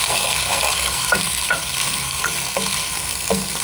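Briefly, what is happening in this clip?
Lentils, onion and cinnamon sticks frying in olive oil in a nonstick pan with a steady sizzle, while a wooden spoon stirs them, scraping and knocking irregularly against the pan, with a few louder knocks.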